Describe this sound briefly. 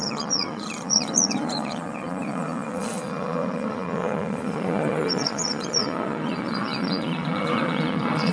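A wren singing in quick trilling bursts.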